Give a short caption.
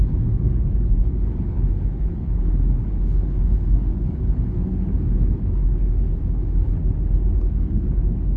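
Steady low rumble of a Hyundai compact car in motion, heard from inside the cabin: tyre, road and engine noise while driving at a steady speed.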